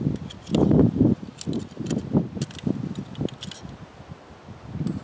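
Light metallic clicks and rattles of a Firebox Nano folding stove's thin metal panels and pins being fitted together by hand, with a louder low rumble about half a second in.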